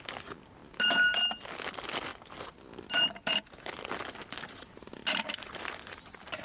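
Ice cubes dropped one by one into a tall drinking glass, each one clinking against the glass with a short ringing tone, several times. Near the end come lighter, quicker clinks as the ice is stirred in the glass with a thin stick.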